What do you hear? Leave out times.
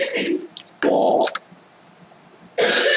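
Stiff paper flash cards being slid and swapped by hand.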